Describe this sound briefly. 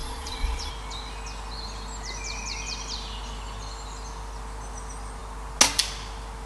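Songbirds calling in woodland, with repeated short trills.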